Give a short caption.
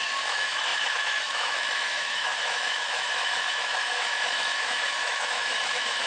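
Corded three-head rotary electric shaver running with a steady whine as it is worked through a long, six-month beard, with a few sharp clicks along the way.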